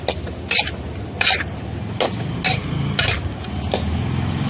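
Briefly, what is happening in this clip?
Metal spatula knocking and scraping in a wok as fried salted fish is stirred into a sautéed tomato and chilli spice paste.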